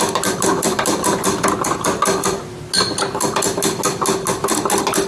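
A stirring rod clinking rapidly against the inside of a glass beaker as solid potassium bromide is stirred into copper sulfate solution to dissolve it, about five ticks a second. The ticking breaks off briefly a little under halfway through, then resumes with a sharp click.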